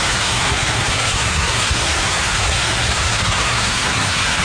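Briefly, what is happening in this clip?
Heavy rain falling steadily onto open floodwater, an even hiss with a constant low rumble underneath and a few sharper drip hits.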